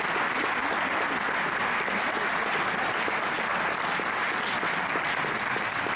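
Audience applauding steadily at the end of a speech, many hands clapping at once.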